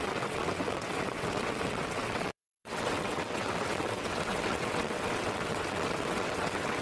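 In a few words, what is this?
rain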